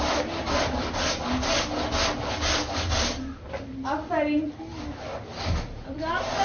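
Stiff broom scraping over a rough mud-plastered wall in repeated up-and-down strokes, about two a second, sweeping off dust and dirt. The strokes ease briefly a little past halfway, then carry on.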